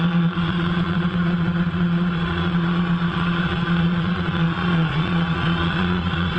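DJI Phantom quadcopter's four electric motors and propellers buzzing steadily at close range, heard from the GoPro mounted on the drone. The pitch shifts slightly near the end as the rotors change speed.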